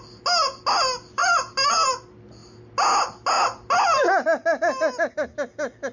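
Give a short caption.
Squeaky rubber chicken toy squawking as a dog bites it: a handful of separate loud squeals.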